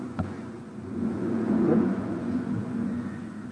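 A motor vehicle's engine running, growing louder toward the middle and fading again, with two faint clicks, one near the start and one near the end.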